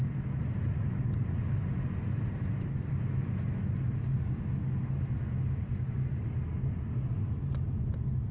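Car driving along the road, heard from inside the cabin: a steady low rumble of engine and tyres.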